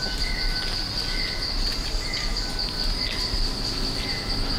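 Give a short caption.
Steady, high-pitched drone of insects in tropical forest, with faint short bird chirps.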